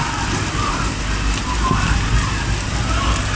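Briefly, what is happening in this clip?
Steady rain falling, an even hiss.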